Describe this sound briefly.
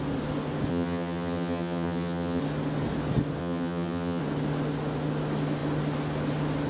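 Steady rush of wind and sea water on board the coastal ferry Sarfaq Ittuk.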